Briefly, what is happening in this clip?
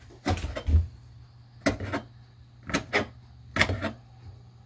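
Kitchen knife slicing a dried red chili pepper into thin rings on a cutting board: a dozen or so short, sharp taps at uneven intervals.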